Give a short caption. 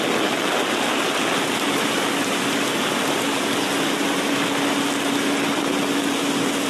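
Heavy rain falling steadily and pattering on a wet city street, a dense even hiss. A faint low hum comes and goes underneath.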